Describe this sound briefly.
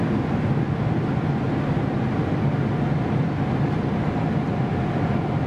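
Steady in-flight cabin noise of a Boeing 777-300ER airliner: the even rush of airflow and the hum of its twin GE90 jet engines heard from a seat inside the cabin, with a faint steady tone running under it.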